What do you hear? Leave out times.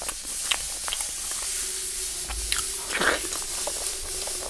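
Close-up eating sounds of someone biting and chewing spicy braised pork off the bone: many small smacks and clicks of the mouth over a steady hiss.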